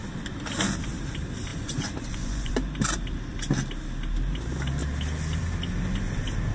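Car engine and road noise heard from inside the cabin, with a few sharp clicks in the first half. The engine's hum grows louder from about halfway through as the car pulls away.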